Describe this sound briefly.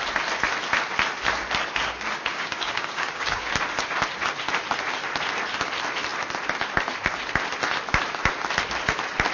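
Audience applauding.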